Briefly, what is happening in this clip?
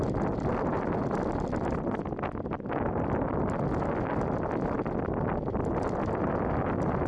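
Wind buffeting the microphone of a bicycle-mounted camera while riding, a loud steady rushing with scattered knocks and rattles from the ride over the street.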